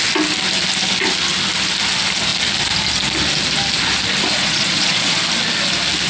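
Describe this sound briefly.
Sliced onions sizzling in hot oil in a pan while a wooden spoon stirs them. The sizzle slowly fades.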